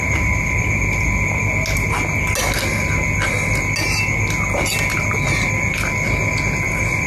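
A metal spoon clinking and scraping against a ceramic soup bowl: a scatter of light clicks, the loudest a little under two and a half seconds in, over a faint steady high hum.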